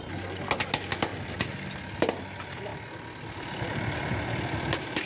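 Coconuts smashed one after another on an asphalt road: about eight sharp cracks, most in the first two and a half seconds and two more close together near the end, over a vehicle engine idling.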